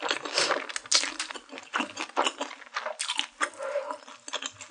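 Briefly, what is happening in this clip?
Close-miked eating sounds: wet chewing of a full mouthful of spicy stir-fried noodles and takoyaki.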